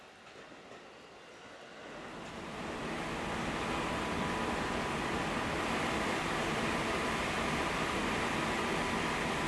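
A train passing on the line: the rumble of wheels on rail builds over a few seconds, holds loud and steady with a thin steady tone over it, and starts to fade near the end.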